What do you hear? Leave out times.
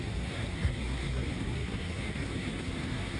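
Steady, loud rush of airflow over a wing-mounted camera on a Van's RV-8A light aircraft in flight.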